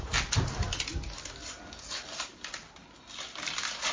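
Paper rustling and crinkling as an envelope and card are opened and handled, with a few low thumps in the first second or so.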